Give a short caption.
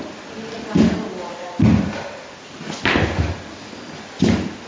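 Burpees on a hardwood floor.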